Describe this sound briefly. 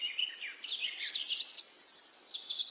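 Songbirds chirping and trilling in a busy, overlapping chorus of short rising and falling calls.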